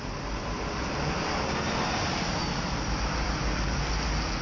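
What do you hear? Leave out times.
Heavy city road traffic on a wet road, heard from a bicycle: a steady rumble of engines and tyre hiss.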